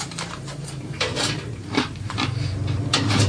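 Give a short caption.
A person chewing a crisp air-fried russet potato fry: scattered soft crunches and mouth clicks over a low steady hum.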